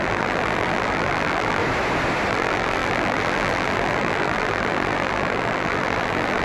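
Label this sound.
model airplane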